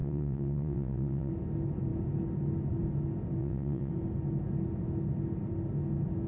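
Airbus A319 jet engines idling, heard from inside the passenger cabin: a steady low drone with a regular pulsing throb, the engines at idle power before the takeoff roll.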